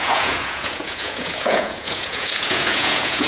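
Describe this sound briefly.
Bubble wrap and plastic packaging crinkling and rustling as a parcel is unwrapped by hand.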